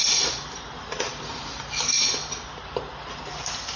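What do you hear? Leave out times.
Someone biting into and chewing a Marvel Avengers chocolate chip cookie.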